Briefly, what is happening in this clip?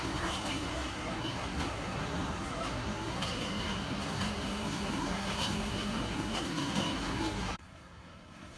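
Transfer trailer unloading trash: truck engine and unloading machinery running steadily with a low hum.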